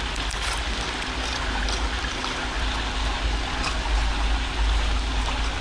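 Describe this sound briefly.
Steady outdoor background noise: an even hiss over a low rumble.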